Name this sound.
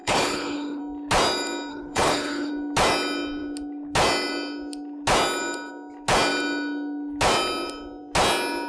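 gunshots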